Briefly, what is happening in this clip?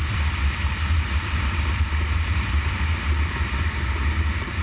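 Motorcycle riding along a gravel road: steady engine and tyre noise under a heavy low rumble, picked up by a bike-mounted action camera.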